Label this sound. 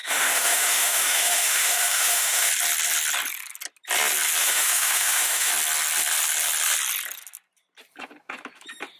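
power tool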